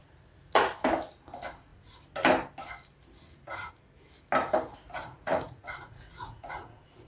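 Wooden spatula scraping and knocking against a nonstick frying pan in irregular strokes, stirring grated coconut that is being dry-roasted with no oil, so there is no sizzle.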